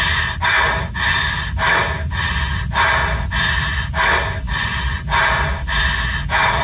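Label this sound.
breathing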